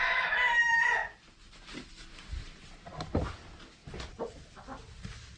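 Rooster crowing once, a loud call of about a second and a half. It is followed by a single sharp knock about three and a half seconds in and faint scattered knocks.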